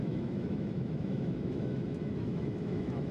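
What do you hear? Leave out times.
Steady cabin noise of a Boeing 737-800 in flight: the even rumble of its CFM56-7B jet engines and the airflow, with a steady humming tone over it.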